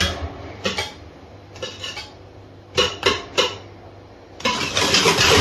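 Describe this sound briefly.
Wire balloon whisk beating thick pastry cream in a stainless steel saucepan, the wires scraping and clinking against the pan. Long spells of fast, continuous whisking are broken by stretches of slower, separate clinks.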